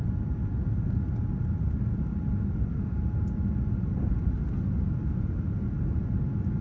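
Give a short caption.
Jet airliner climbing out just after takeoff, heard from inside the cabin: a loud, steady engine and airflow rumble with a steady whine in two high tones above it.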